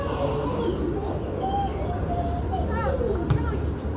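Young footballers' voices shouting and calling out across an open pitch, high-pitched and drawn out, with a single sharp knock a little after three seconds in.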